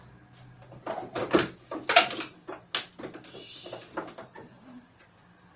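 Bottles and containers knocking and clattering against refrigerator shelves as things are moved around inside an open fridge. The clatters come in a quick cluster in the middle, followed by a short rustle, over a low steady hum.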